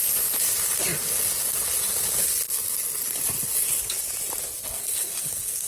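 Meat sizzling over hot charcoal on a small kettle grill. The sizzle drops away suddenly about two and a half seconds in, leaving a few faint clicks.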